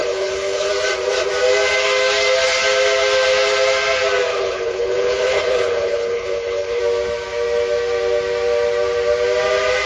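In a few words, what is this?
steam whistle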